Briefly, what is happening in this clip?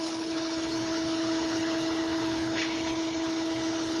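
Shop vac pulling air through a sieve-and-bucket cooler full of freshly roasted coffee beans: a steady motor hum under a rush of air.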